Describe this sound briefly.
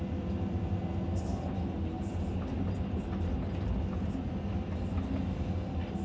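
Caterpillar 320D2 hydraulic excavator's diesel engine running at a steady drone while the machine works, heard from inside the cab, with a few faint clicks.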